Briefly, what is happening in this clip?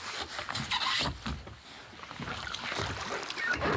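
Water splashing and sloshing as a person hauls himself out of the sea onto a sea kayak's deck during a heel-hook re-entry, with irregular knocks and scrapes of body and gear against the hull.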